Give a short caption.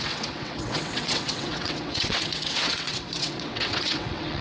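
Pages of a paper Bible being turned and rustled while leafing through it for a verse.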